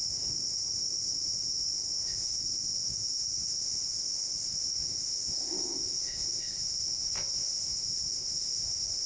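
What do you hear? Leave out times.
Evening chorus of crickets: a steady, high-pitched, continuous trilling that does not let up.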